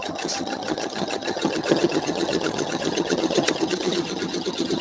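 Pfaff computerized sewing machine running steadily while free-motion quilting, its needle stitching through the layers of a quilt in a fast, even run of strokes.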